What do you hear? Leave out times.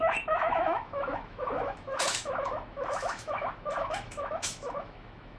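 Guinea pig wheeking.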